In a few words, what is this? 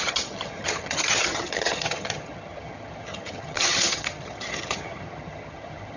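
plastic packet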